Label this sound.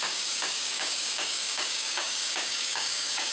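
torch and hammer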